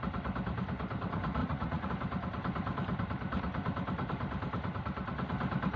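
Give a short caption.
Outrigger fishing boat's engine running steadily with a fast, even pulse.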